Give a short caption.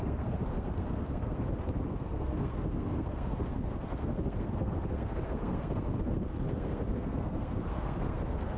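Wind blowing steadily across the microphone aboard a vessel at sea: a dense, unbroken low rumble with a hiss above it and no distinct events.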